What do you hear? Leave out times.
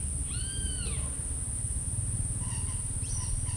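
White-headed marsh-tyrant calling: short arched notes that rise and fall, given singly several times.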